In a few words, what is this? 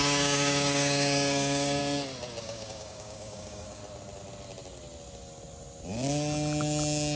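dirt bike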